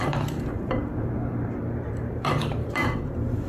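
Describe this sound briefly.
A spoon clinking and scraping against a ceramic bowl while cocoa powder is stirred into cake batter: irregular sharp clinks, some in quick clusters.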